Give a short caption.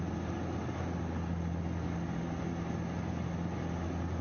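Pitts Special S2A's four-cylinder Lycoming engine and propeller running in aerobatic flight, a steady drone with rushing wind noise, heard from inside the cockpit.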